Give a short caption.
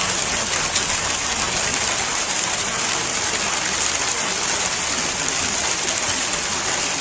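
Steady rain, an even hiss throughout, with low rolls of thunder.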